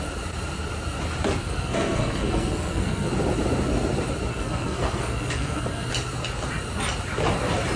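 Metal parts knocking and clunking as an oil catch can and its bracket are handled and test-fitted at a kei truck's engine bay. A sharp knock about a second in is the loudest, with a few lighter knocks later, over a steady low hum.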